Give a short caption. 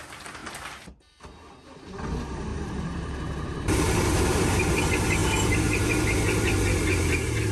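Sacks of blasting abrasive rustling and being poured into the hopper of an Aquablaster blasting machine, in irregular bursts.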